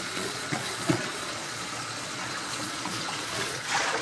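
Tap water running into a wok in a sink while it is scrubbed by hand, with a louder splash near the end as the wok is tilted.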